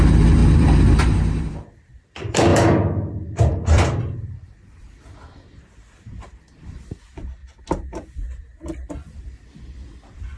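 A laundry machine runs steadily and cuts off abruptly about two seconds in. Then comes a loud knock that rings on for about a second, then two smaller knocks, typical of a metal cabinet door being opened or shut. Faint scattered clicks follow.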